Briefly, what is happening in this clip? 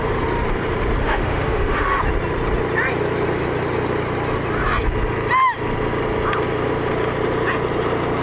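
Bullock cart race at speed: a motor vehicle's engine runs steadily under the rattle of carts and hooves, while drivers and onlookers give repeated short shouts and calls to urge the bulls on.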